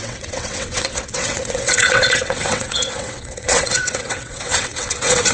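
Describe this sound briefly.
Ice cubes dropped by hand into a glass blender jar of pineapple juice, clinking irregularly against the glass.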